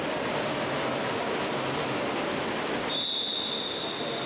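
Steady wash of splashing water and crowd noise during a water polo match, with one long, steady, high whistle blast starting about two and a half seconds in.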